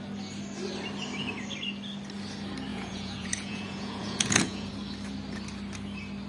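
A short clatter of wooden pastel pencils knocking together as they are handled, about four and a half seconds in. Under it runs a steady low hum, with a few faint bird chirps near the start.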